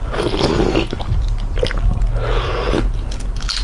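Close-miked chewing of a boiled fertilized egg, with wet mouth sounds. Near the end come a few sharp crackling clicks as the eggshell is cracked and picked off with the fingers.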